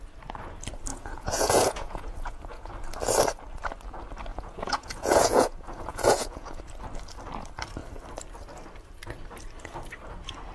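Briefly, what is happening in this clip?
Close-miked mukbang eating.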